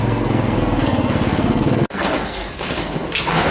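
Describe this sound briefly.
An engine runs steadily off-screen, growing slowly louder.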